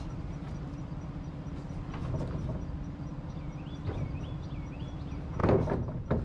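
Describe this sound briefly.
Engine running steadily while a tractor loader lays a length of corrugated plastic culvert pipe onto a wooden flatbed trailer deck.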